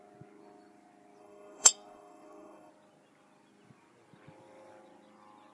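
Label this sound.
golf club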